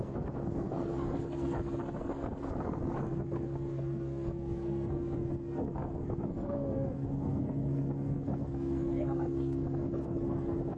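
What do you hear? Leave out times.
Speedboat engine running steadily under way, holding a constant pitch, with the rush of wind and water over the moving hull.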